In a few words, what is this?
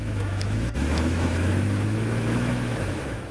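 pickup truck engine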